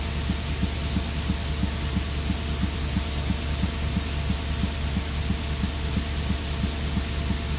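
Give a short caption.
Steady low electrical hum with faint steady whine tones and hiss, unchanging throughout: the background noise of the recording, with no other sound.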